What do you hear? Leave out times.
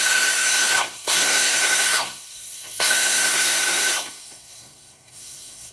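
Pneumatic air ratchet whining as it spins bolts out of steel bumper brackets. It runs in five bursts.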